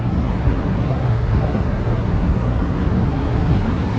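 Steady rushing noise of heavy water flow at a dam during the monsoon.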